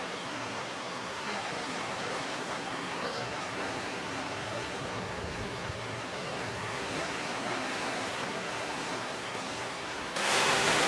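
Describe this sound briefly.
Steady rushing noise of sea surf and wind.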